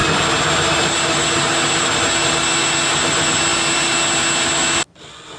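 Cordless drill running steadily with a hinge-cup boring bit cutting into a plywood cabinet door, a steady motor whine. The sound cuts out briefly just after the start and again near the end, then picks up again.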